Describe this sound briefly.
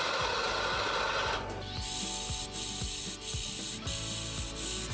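A turning chisel cuts into a wooden blank spinning on a wood lathe, making a loud scraping hiss. The cut comes in several passes.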